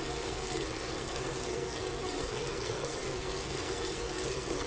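Electric stand mixer running steadily with an even motor hum, beating margarine, sugar and eggs into a cream.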